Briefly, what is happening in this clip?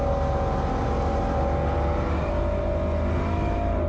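Outboard motor of a small speedboat: a few light knocks.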